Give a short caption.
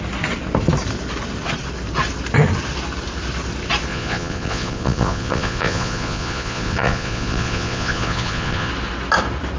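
Roux of butter and flour sizzling in a nonstick pan while a wooden spoon stirs it, knocking against the pan now and then.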